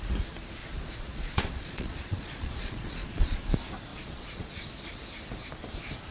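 Whiteboard being wiped clean with an eraser: repeated rubbing strokes across the board's surface, with a few sharp knocks in between.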